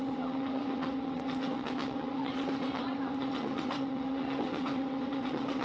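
Inside a Class 165 diesel multiple unit running at speed: a steady drone from the underfloor diesel engine, with wheels clicking over rail joints every so often.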